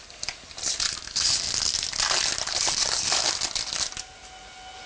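The foil wrapper of a 2019 Bowman Jumbo baseball card pack being torn open and crinkled, a run of rips lasting about three seconds that starts about a second in.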